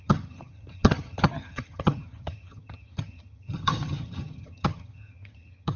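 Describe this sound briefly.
A basketball bouncing on a concrete driveway.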